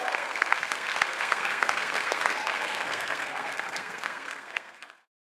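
Audience applauding, a dense steady clapping that fades out about five seconds in.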